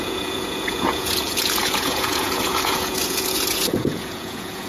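Water gushing and splashing from a plastic tap just after its valve is turned open. There is a short thump about four seconds in, and after it a quieter stream runs on.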